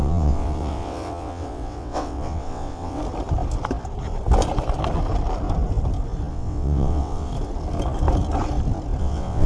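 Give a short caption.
Mountain bike ridden fast down a dirt trail: tyres rolling and crunching over packed dirt and gravel, with wind rumbling on the bike-mounted microphone. Frequent sharp knocks and rattles from the bike over bumps.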